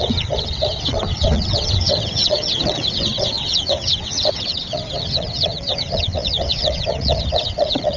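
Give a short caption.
A brood of newly hatched chicks peeping continuously in a dense, high chorus, over a lower, rapid and regular clucking.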